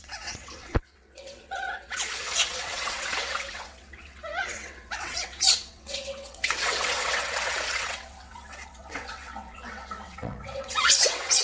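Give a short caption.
Water splashing and pouring in a steel basin as a baby monkey is bathed.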